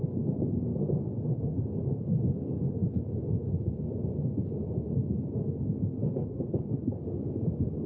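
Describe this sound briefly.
Loud, steady low rumble of a passenger train running, heard from inside the coach at the window.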